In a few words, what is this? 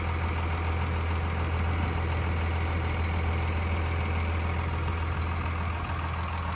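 truck engine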